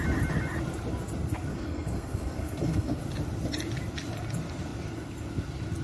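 Electric commuter train running away along the track, a steady low rumble of its wheels on the rails.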